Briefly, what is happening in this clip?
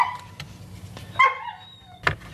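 A dog barking several short times, mixed with sharp clicks and taps of hands working wire connectors and a plastic dash panel.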